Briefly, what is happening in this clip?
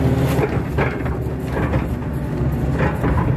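Kato excavator's diesel engine running under load, heard from inside the cab, with repeated clanks and knocks from the boom and bucket as it dumps and digs wet pond mud.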